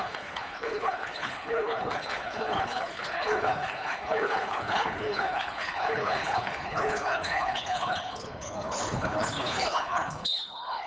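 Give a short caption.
A basketball being dribbled on a wooden gym floor.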